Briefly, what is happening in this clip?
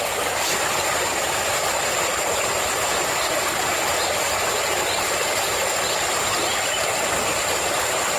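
A muddy stream flowing steadily.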